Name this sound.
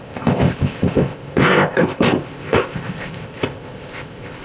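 kitchen tap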